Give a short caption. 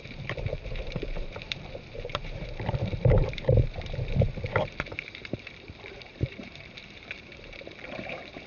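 Underwater sound in shallow rocky water, picked up by a submerged camera: faint sloshing and surge with scattered small clicks.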